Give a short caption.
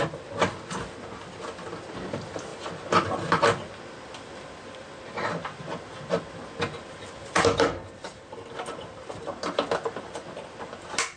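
Irregular clicks, knocks and rubbing of parts being handled as the drive belt and brush roll are fitted into the base of a Hoover Junior 1346A upright vacuum cleaner, with a few sharper knocks among them.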